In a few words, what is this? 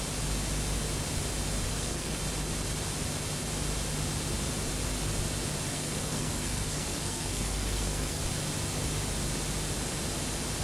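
tape hiss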